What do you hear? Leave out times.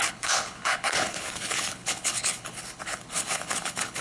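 A stack of US paper banknotes, $50 and $20 bills, being handled and flipped: irregular crisp crinkles, rustles and rubbing of the paper.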